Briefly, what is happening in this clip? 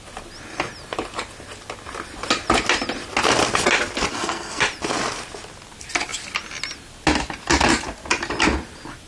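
Hoover Turbopower 2 upright vacuum being handled with its motor off: the paper dust bag rustles and the plastic bag-compartment cover and fittings click and knock as they are worked and shut.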